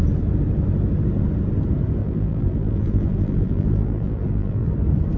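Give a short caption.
Car driving along a road: a steady low rumble of tyre and engine noise.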